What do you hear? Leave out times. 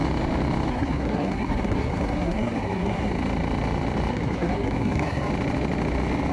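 Vortex KA100 100cc two-stroke kart engine running on track, its revs climbing and dropping several times as it accelerates and lifts.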